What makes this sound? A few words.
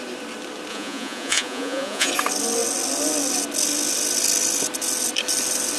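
sanding stick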